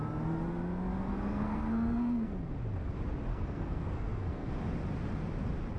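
Honda CBF600's inline-four engine revving up under acceleration, its pitch climbing steadily, then the revs dropping sharply about two and a half seconds in as the throttle is shut for a gear change. After that, steady wind rush on the riding microphone, with the engine low beneath it.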